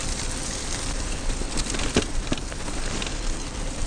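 Bicycle tyres rolling over a wet, muddy trail under a steady rumble of wind on the microphone, with two short knocks a little after two seconds in.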